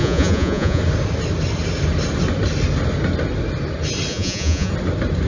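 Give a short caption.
A freight train of autorack cars rolling past, a steady low rumble of wheels on rail broken several times by brief high wheel squeals.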